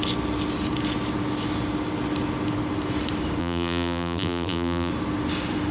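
A steady low hum with one constant tone, and a few faint clicks and rustles from fishing line and a small swivel being handled.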